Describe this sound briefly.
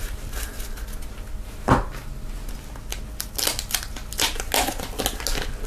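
Trading cards handled and shuffled.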